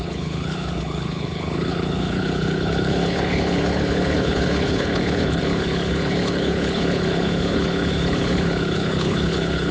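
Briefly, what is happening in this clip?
Motorcycle engine pulling at a steady speed while riding a dirt trail.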